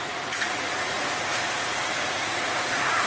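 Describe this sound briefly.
Deep-frying over a strong gas flame: hot oil sizzling in a steady, even hiss.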